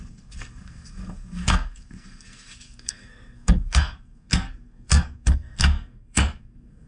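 Hammer blows on metal: a single strike, then a run of seven strikes about half a second apart.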